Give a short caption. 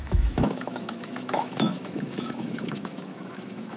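Clinks and knocks of freshly cast iron truck brake drums being handled and set down, with a cloth rubbing on the castings.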